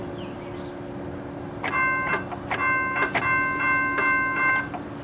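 Railroad crossing signal bell ringing for about three seconds, starting about two seconds in, with a sharp strike about twice a second and a steady ring between strikes. It is set off by pulling open the gate-mechanism contact that controls the GPP relay. A steady low hum runs underneath.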